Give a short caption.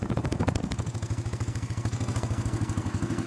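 2008 Arctic Cat 650 H1 ATV's single-cylinder four-stroke engine idling steadily in neutral.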